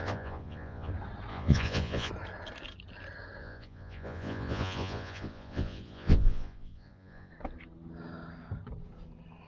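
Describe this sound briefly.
Close handling noises: rustling and scraping of clothes and gear and footsteps on grass, with a person breathing.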